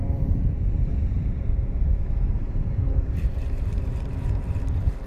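Wind buffeting the camera microphone with a heavy low rumble. From a little past halfway there is a fast rattling clicking as a spinning reel is cranked.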